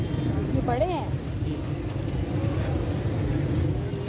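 Busy street ambience: a steady rumble of traffic under the chatter of a dense crowd, with a brief raised voice about a second in.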